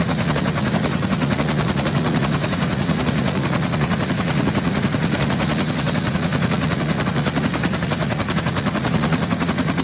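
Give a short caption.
Helicopter in steady flight: a fast, even rotor chop over a steady engine hum, unchanging throughout.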